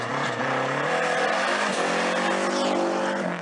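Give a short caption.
Hatchback race car's engine running hard at high revs while it accelerates through a cone slalom.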